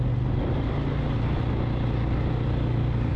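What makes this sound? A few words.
ATV engine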